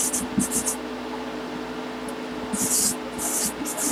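Marker pen writing on a cardboard box: faint, short, scratchy strokes, a few at the start and another run from about three seconds in.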